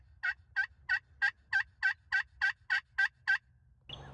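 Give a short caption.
Turkey call worked as hen yelps to draw a gobbler.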